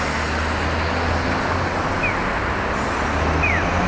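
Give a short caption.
Road traffic on a city street: a steady wash of tyre and engine noise from passing cars.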